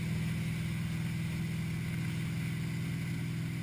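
Malibu Wakesetter wake boat's inboard engine running steadily under way, with the rush of its churning wake water.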